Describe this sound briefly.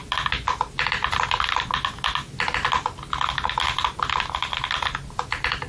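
Typing on a YMDK Wings hotswap mechanical keyboard with lubed Kailh Box Cream linear switches, PBT keycaps and a sorbothane-damped aluminum case.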